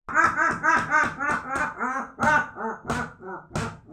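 A man in a jagar possession trance giving rhythmic, repeated short vocal cries, about three a second, each rising and falling in pitch. The cries grow fainter toward the end, and a few sharp hissing breaths come between them in the last second or so.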